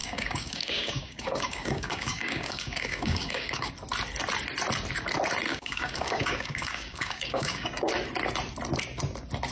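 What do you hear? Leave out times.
Bulldog chewing raw meat held out to it by hand: continuous smacking and crunching, a dense run of quick clicks.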